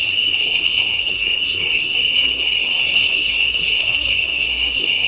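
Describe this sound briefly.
Insects chirping.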